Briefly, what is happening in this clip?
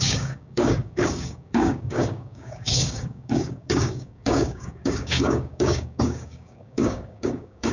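Chalk writing on a chalkboard.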